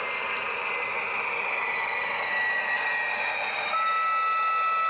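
Model PKP SM42 diesel shunting locomotive with sound, its engine running with a steady hum and a whine that slowly drops in pitch, then a horn blast of about two seconds starting about three and a half seconds in.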